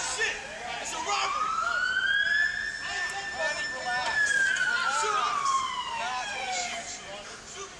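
Emergency vehicle siren giving one slow wail: it rises over a couple of seconds, holds high, then falls away, under the sound of voices.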